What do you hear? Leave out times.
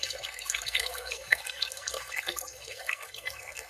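A thin stream of water trickling from a bamboo spout and splashing into a small pond, with a steady patter of drips.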